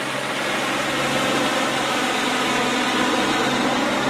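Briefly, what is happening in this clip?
Heavy diesel tow trucks driving past one after another in a slow convoy, engines running.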